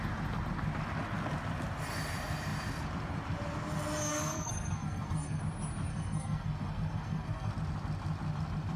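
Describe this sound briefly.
Small diesel switcher locomotive's engine running as it creeps toward the crossing, a steady low rumble.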